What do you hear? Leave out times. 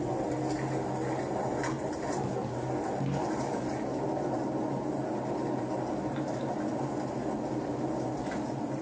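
Steady engine and road noise heard inside a police patrol car.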